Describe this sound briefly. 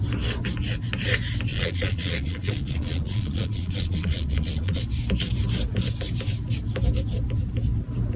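Black oil pastel stick rubbing and scratching across drawing paper in a faint, continuous run of short strokes.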